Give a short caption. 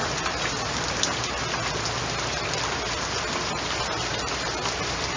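Rain falling steadily onto leaves and onto standing water on the ground: a dense, even hiss of drops with many small, sharp drop hits scattered through it.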